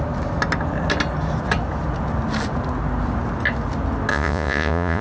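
Sharp metallic clinks of a steel socket and breaker bar on a car's front wheel nuts, about seven irregular clicks, over a steady low background rumble.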